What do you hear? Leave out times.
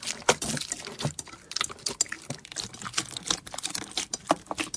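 Hands squeezing and kneading slime, close up: a dense run of wet squelches, small pops and crackles.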